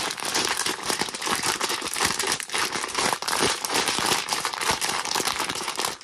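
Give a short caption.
Plastic spawn bag crinkling as hands squeeze and knead it, breaking apart densely clumped, mycelium-colonized rye grain spawn; a steady crackle of shifting grain and plastic with a few louder cracks.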